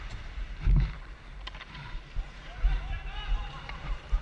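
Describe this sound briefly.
Ice hockey skates scraping and carving on the ice, with sharp clacks of sticks and puck, under a steady wind rumble on a body-worn action camera's microphone.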